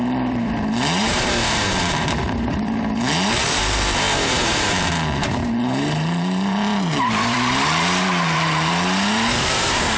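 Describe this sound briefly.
Straight-piped 1992 Ford Ranger engine revving hard up and down during a burnout, with tires squealing as they spin.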